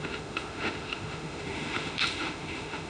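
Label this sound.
eating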